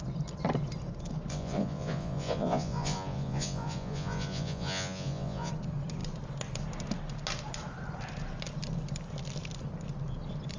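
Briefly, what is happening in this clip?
Scattered knocks and clicks of a knife and raw rib steaks being handled on a wooden cutting board, over a steady low hum.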